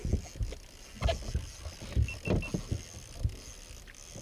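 Irregular knocks and thumps in an aluminum fishing boat, with water splashing, as a hooked musky is fought right at the boat's side. There are three short high beeps about halfway through and one more near the end.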